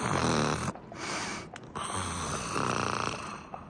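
A person snoring in sleep: two long snores, each followed by a breathy out-breath.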